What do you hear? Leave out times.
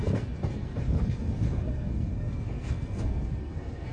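An express passenger train rolling along the track: a steady low rumble with irregular sharp clacks of the wheels running over rail joints.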